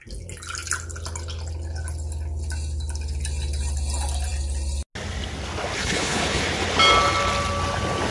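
Thin stream of water running from a reverse osmosis drinking-water faucet into a glass in a stainless steel sink, over a low hum; a little past halfway it cuts off abruptly to waves washing on a rocky shore with wind, and a brief ringing tone around three-quarters through.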